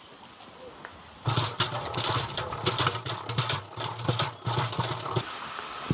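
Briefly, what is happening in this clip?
Hand-cranked honey extractor spun to throw honey out of the uncapped combs.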